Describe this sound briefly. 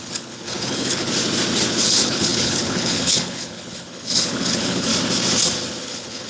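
A wooden straightedge scraped back and forth over fresh cement plaster on an AAC-block wall to level it.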